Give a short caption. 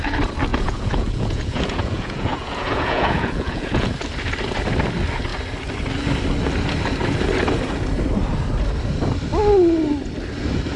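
Wind buffeting a chest-mounted GoPro while a mountain bike rolls over rock and dirt trail, with tyre crunch and the rattle and knock of the bike over bumps.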